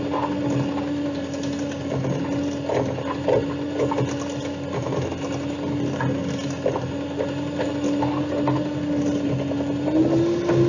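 Electric mixer beating mashed potatoes: a loud, steady motor whine with irregular clicking and clacking that comes from a bent beater. The motor steps up in speed about nine and a half seconds in, then is switched off near the end and winds down.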